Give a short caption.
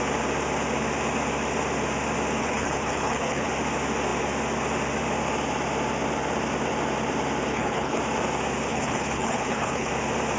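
Light aircraft's piston engine and propeller running steadily, with air rushing past, heard inside the cockpit.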